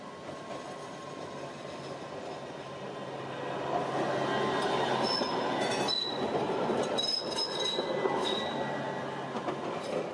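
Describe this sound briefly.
AnsaldoBreda Sirio low-floor tram passing close by on curving street track: a rumble that swells as it comes alongside and fades as it goes, with short high-pitched wheel squeals and several sharp clicks from the wheels on the rails while it passes.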